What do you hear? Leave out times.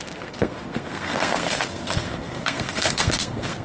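Parcel packaging crinkling and tearing in irregular bursts as it is opened by hand.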